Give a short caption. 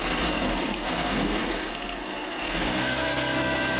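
Pfaff free-arm zig-zag industrial sewing machine stitching fabric in bursts.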